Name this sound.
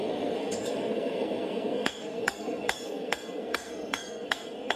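hammer and anvil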